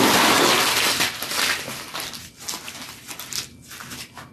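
Paper or plastic food wrapper being crumpled and handled close to the microphone, rustling loudest in the first second or so, then trailing off into scattered crinkles and clicks.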